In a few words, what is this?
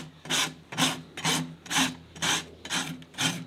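hoof rasp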